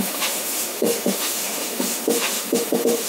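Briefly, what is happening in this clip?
Marker pen writing on a whiteboard: a faint, irregular run of short strokes as a word is written out.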